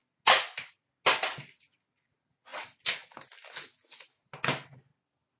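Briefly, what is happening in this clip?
Hockey card packs and a metal box tin being handled on a glass counter: a long run of irregular taps, clicks and knocks.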